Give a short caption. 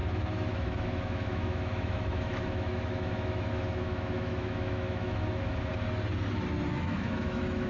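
Log loader's diesel engine and hydraulics running, heard from inside the cab, with a steady whine.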